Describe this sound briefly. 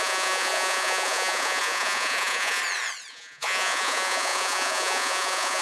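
A Buildskill BED1100 300-watt corded electric drill running free with a bit in the chuck, no load.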